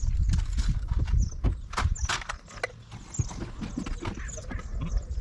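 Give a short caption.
Irregular knocks and clatter of tools and gear being handled and unloaded at an open van, over a low rumble of wind on the microphone.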